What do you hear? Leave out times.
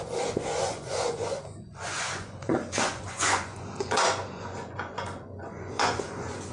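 A whiteboard being wiped with a hand-held eraser.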